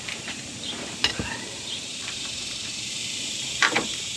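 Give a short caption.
Scattered small metallic clicks and taps as a brake caliper mounting bolt is fed in and threaded by hand, over a steady background hiss.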